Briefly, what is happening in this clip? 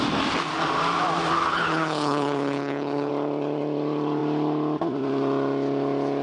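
Rally car engines at full racing throttle, pulling up through the gears.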